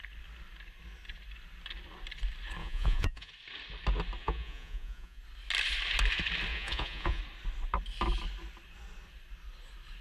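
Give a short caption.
Hockey skate blades scraping and hissing on the ice, louder in a few longer pushes, broken by several sharp knocks of stick, puck or goalie pads, heard close up from a helmet-mounted camera with a low rumble underneath.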